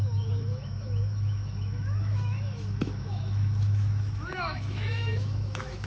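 Distant voices calling out across an outdoor ball field over a steady low hum, with a louder high-pitched call about two-thirds of the way in. Two sharp knocks, one about halfway through and one near the end.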